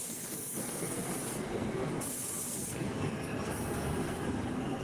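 New Jersey Transit push-pull commuter train passing close at speed: a loud, steady rush of steel wheels on rail, with bursts of high hiss. The electric locomotive pushing at the rear goes by near the end, when a few steady high tones come in.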